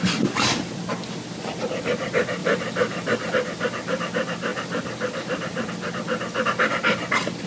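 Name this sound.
dog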